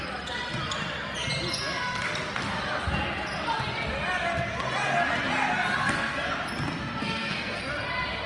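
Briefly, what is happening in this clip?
Basketball game in a gym: a ball bouncing on the court amid indistinct shouting and chatter from players and spectators, echoing in the hall.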